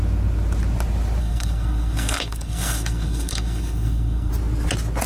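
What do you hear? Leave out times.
Steady low hum in a Ford Crown Victoria's cabin.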